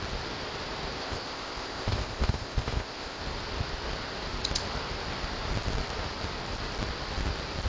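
Steady, loud rushing noise with uneven low rumbling through it and a brief faint high chirp about halfway through.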